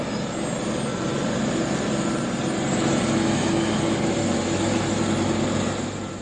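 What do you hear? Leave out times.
Steady machinery noise.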